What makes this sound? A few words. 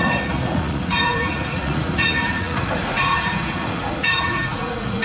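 locomotive bell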